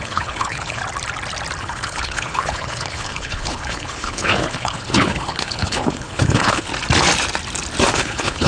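Shallow floodwater runoff trickling over gravel and stones in an eroded road rut, heard close up. From about halfway, louder irregular noises break in over the trickle.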